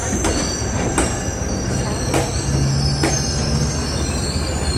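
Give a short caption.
Metrolink bilevel commuter train rolling slowly along the track, its steel wheels squealing in high, wavering tones over a steady low rumble.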